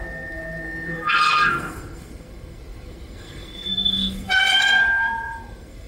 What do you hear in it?
Sound effects > Objects / House appliances
Unlocking, opening, and closing an old rusty gate leading to a cemetery in the Scottish countryside. Recorded on a Samsung S20.
clang, clunk, creak, creaking, creepy, door, gate, hinge, metal, metallic, rust, rusty, screech